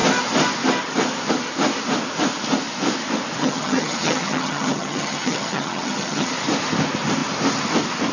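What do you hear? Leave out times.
Steam locomotive No. 85 Merlin, a GNR(I) three-cylinder compound 4-4-0, running at speed: a steady beat of exhaust and hissing steam over the rhythmic clatter of carriage wheels on the rails, heard close up from the first carriage.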